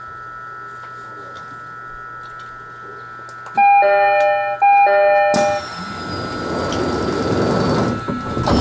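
A train's two-tone door chime sounds twice, ding-dong, then a sudden rush of noise with a falling whistle runs for a couple of seconds and ends in a sharp knock near the end. This fits the doors of an E129-series train closing before it leaves a station.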